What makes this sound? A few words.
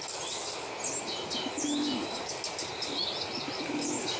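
pigeon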